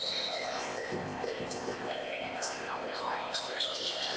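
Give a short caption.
A basketball bouncing on a hardwood gym court as it is dribbled during play, mixed with shouting voices from players and spectators, echoing in a large gymnasium.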